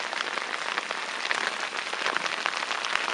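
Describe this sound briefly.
Steady rain falling on flooded rice paddies: an even hiss made of many fine drop hits.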